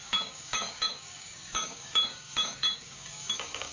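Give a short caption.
Hand hammer striking red-hot steel on a post anvil while a blade is forged from an old file.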